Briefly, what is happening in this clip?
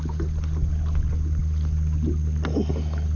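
Steady low motor hum on a small fishing boat, with scattered light knocks and clicks as a small, flopping crappie is handled and unhooked.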